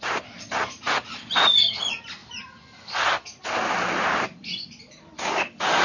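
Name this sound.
paint sprayer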